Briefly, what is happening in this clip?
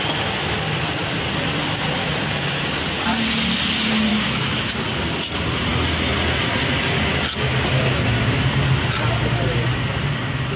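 Steady street traffic noise under indistinct background voices, with a few light clicks.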